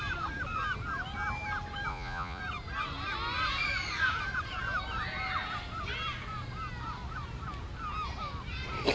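Birds calling: a rapid string of short, repeated calls through the first half, with scattered calls throughout. A single sharp knock sounds about nine seconds in.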